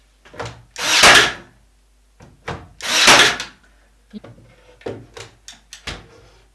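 Ryobi AirStrike cordless nailer firing twice, about two seconds apart, each a short loud burst ending in a sharp shot. A run of lighter clicks and knocks follows as it is set against the board. The nailer is overheating and beginning to fail.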